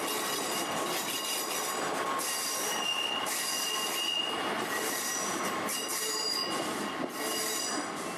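Steel wheels of loaded box wagons of a freight train squealing on curved track as the wagons roll away, high-pitched squeals swelling and fading in several waves over steady rumble from the rails. There is a single sharp click about three-quarters of the way in.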